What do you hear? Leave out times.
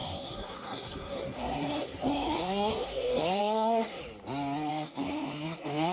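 Small two-stroke petrol engine of a 1/5-scale Losi 5ive-T RC buggy (a Zenoah G320 with a silenced big-bore exhaust) revving up and down in repeated short throttle bursts.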